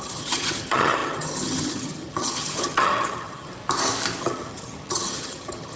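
A hand squeezing and tossing sliced onions and green chillies with spices and oil in a bowl: a repeated wet rustling and crunching, with two sharp knocks against the bowl about half a second in and about two and a half seconds in.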